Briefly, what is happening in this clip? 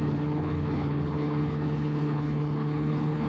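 A 1999 Polaris Trail snowmobile's two-stroke engine runs steadily under way.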